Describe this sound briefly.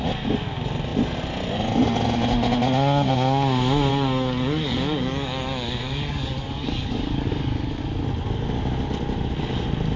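Several two-stroke enduro motorcycle engines running at idle close by, including the rider's own Husqvarna TE 300.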